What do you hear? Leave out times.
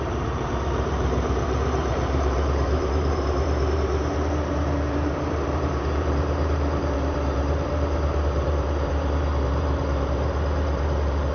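Alsthom AD24C diesel-electric locomotive's engine running with a steady low drone as it hauls a freight train.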